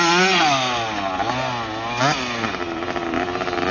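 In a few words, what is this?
dirt bike engine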